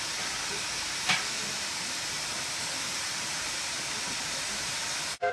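Garratt steam locomotive blowing off steam, a loud steady hiss, with one sharp knock about a second in. The hiss cuts off abruptly near the end, and a brief pitched sound follows over a much quieter background.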